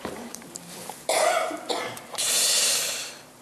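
A person coughing once about a second in, followed by a longer breathy rush of air.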